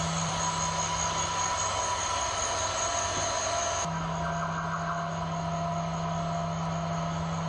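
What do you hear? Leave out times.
A loud, steady, dense drone of noise with several held tones underneath, like a rumbling train or machinery.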